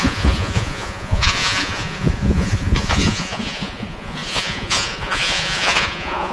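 Outdoor roller hockey play: irregular clacks and knocks of sticks and puck on the rink over the low rumble of skate wheels rolling.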